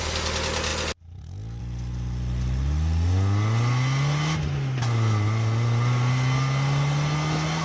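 Car engine accelerating, its pitch climbing steadily, dropping at a gear change a little past halfway and then climbing again. A short rushing noise in the first second cuts off abruptly before the engine comes in.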